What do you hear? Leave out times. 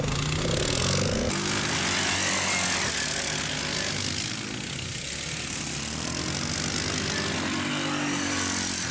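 ATV engines running: first a close quad idling.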